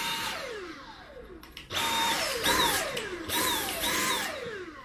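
Dyson V7 cordless vacuum motor run in about five short bursts: each time it starts with a high whine that then winds down in pitch as the motor coasts to a stop.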